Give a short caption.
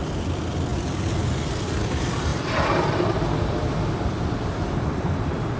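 Automatic car wash heard from inside the car: a steady rush of water and foam on the windshield over a low rumble.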